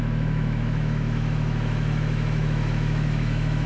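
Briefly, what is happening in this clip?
Kubota compact tractor's diesel engine running steadily at a constant speed.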